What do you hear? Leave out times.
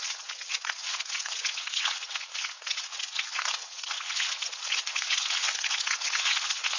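Continuous crackling, crinkling noise made of many small clicks, with no low sound beneath it.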